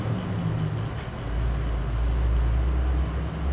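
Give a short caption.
Hot-air rework station blowing through its nozzle onto a phone circuit board to heat the display IC: a loud, low rush of air that swells and eases.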